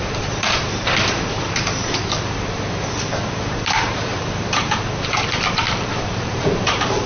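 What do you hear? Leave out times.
Typing on a computer keyboard: irregular runs of key clicks broken by short pauses.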